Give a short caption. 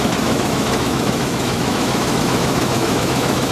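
Boat engine running steadily at an even pitch, a constant drone.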